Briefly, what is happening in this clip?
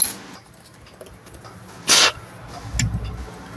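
Cordless DeWalt drill spinning a Polaroid SX-70 motor armature in its chuck while 120-grit sandpaper is held against the commutator, rubbing off the carbon buildup.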